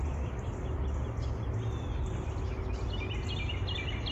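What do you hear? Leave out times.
Songbirds singing.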